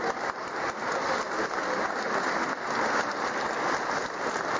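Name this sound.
applause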